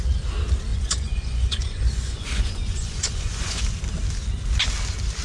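Footsteps and rustling leaves on a jungle dirt path: scattered small crackles and snaps, with one sharper snap about four and a half seconds in, over a low steady rumble.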